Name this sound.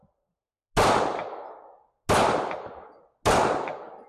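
pistol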